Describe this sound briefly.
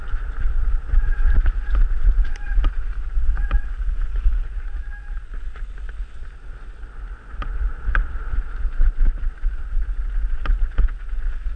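Mountain bike riding down a rough gravel trail: wind rumbling on the action camera's microphone, a steady high buzz, and frequent sharp knocks and rattles as the bike runs over stones and bumps.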